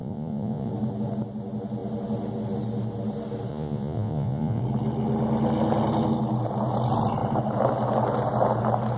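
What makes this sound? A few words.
truck exhaust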